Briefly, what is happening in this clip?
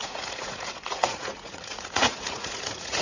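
Clear plastic bag crinkling and rustling as a folded T-shirt is pulled out of it.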